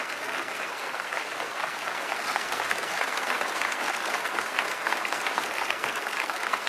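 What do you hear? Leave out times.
A large audience applauding: a few single claps.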